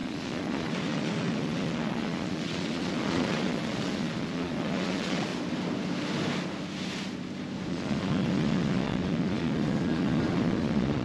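A tour boat's engine running steadily, mixed with wind buffeting the microphone and the rush of the sea. It gets louder about seven and a half seconds in.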